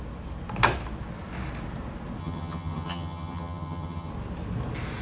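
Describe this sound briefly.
Small clicks and taps of a smart lock's inner and outer halves being handled and lined up against a door.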